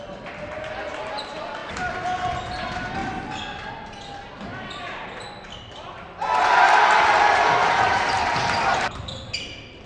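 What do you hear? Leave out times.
Basketball game in a gym: a ball dribbling on a hardwood floor, with players' and spectators' voices throughout.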